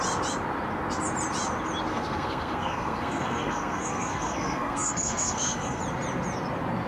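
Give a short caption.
Small songbirds calling.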